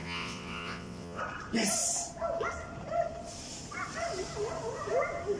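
German Shepherd puppy whining in high notes that waver up and down in pitch through the second half, after one short, sharp, loud sound about one and a half seconds in.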